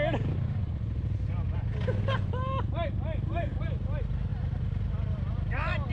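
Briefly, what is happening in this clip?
An off-road vehicle engine runs steadily at low revs.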